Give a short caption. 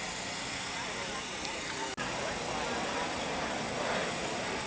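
Indistinct chatter from spectators over a steady outdoor background noise.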